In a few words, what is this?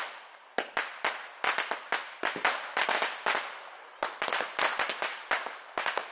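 firecracker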